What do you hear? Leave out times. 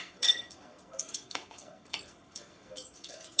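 Kitchen utensils clinking as baking powder is measured out: a measuring spoon tapping and scraping against its container and a bowl of flour. There are scattered light clinks.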